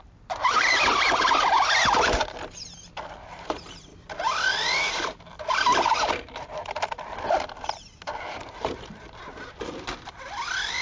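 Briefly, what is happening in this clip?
Traxxas Stampede 4x4 VXL's brushless electric motor whining in repeated short throttle bursts, its pitch rising and falling with each burst, as the truck crawls over rock and gravel.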